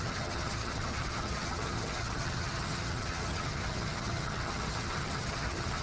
Pristaniška ulica, Maribor, Slovenia - sewer drain manhole cover
a manhole cover on the steep hill leading down pristaniška ulica to the river.